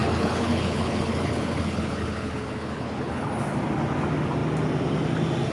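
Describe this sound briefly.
Street traffic noise.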